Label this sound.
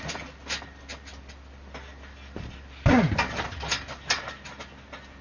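punching bag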